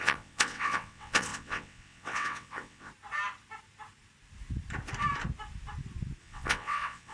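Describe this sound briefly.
Hand socket ratchet clicking in runs of strokes as the radiator mounting bolts are tightened.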